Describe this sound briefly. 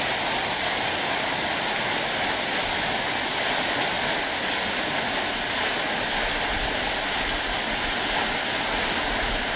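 Waterfall.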